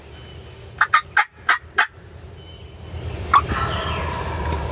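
Wild turkey gobbler gobbling: a quick run of five short notes about half a second in, then one sharp call near the end.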